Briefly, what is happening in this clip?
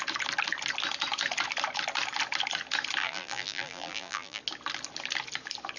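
Chopsticks beating eggs in a stainless steel bowl: a fast, rapid clicking rattle.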